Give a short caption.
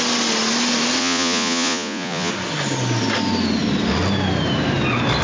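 Pulling tractor's engine at full throttle under load on the sled.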